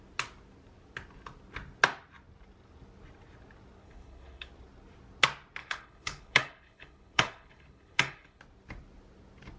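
The plastic snap clips holding an HP Chromebook 11 G3's palm rest to its bottom case clicking and snapping as a pry tool works along the seam. A dozen or so sharp clicks come at irregular intervals.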